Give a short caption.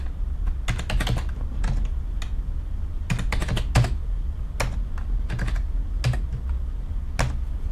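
Typing on a computer keyboard to enter numbers: irregular clusters of sharp keystroke clicks with short gaps between them.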